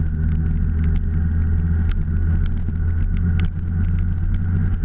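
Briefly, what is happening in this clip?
Motorcycle engine running steadily while riding at road speed, with a haze of road and air noise.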